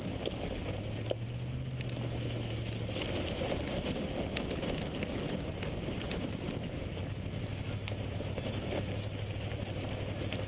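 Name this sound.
truck exhaust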